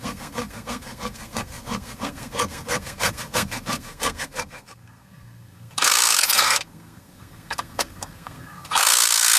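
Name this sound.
hand saw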